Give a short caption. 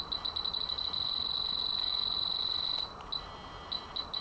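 Spektrum DX7 radio transmitter beeping as its programming keys are pressed to step a setting.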